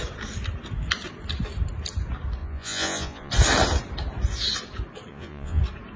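Close-miked eating of noodles in spicy broth: wet chewing and mouth clicks, with one long, loud slurp a little past halfway.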